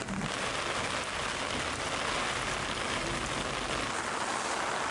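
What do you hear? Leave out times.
Steady rain falling and splashing on wet pavement, an even hiss.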